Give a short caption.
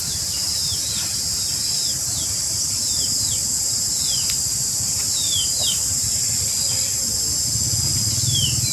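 Outdoor ambience: a steady high-pitched drone of insects over a low rumble.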